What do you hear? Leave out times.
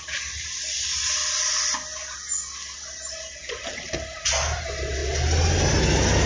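Air hissing with a few knocks from the stopped LiAZ 5292.67 city bus.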